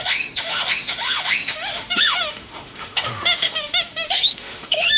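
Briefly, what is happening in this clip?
A squeaky dog toy squeaking over and over as an English Bull Terrier chews it. The squeaks come in two long runs.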